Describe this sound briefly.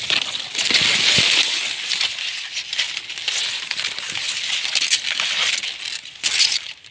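Sugarcane leaves, green and dry, rustling and scraping as the phone brushes through the crop, with light crackles.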